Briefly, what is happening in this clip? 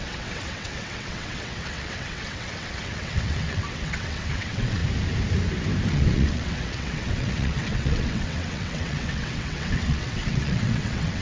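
Steady rain falling on the water of a pool, an even hiss of drops hitting the surface.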